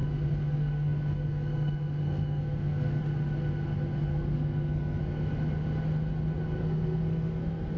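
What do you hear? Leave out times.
Aeroplane engines at takeoff power heard from inside the cabin.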